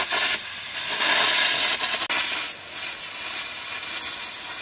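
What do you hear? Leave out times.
Carbon air arc gouging a steel tooth adapter off an excavator bucket: the arc and compressed-air jet hiss loudly as molten metal is blown away.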